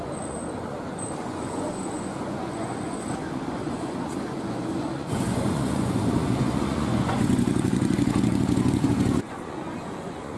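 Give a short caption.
Town street ambience: motor vehicles running and passing, with passers-by talking in the background.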